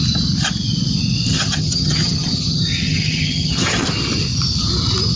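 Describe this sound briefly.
Insects chirring steadily in a high band of several tones, with scattered sharp clicks and rustles close by.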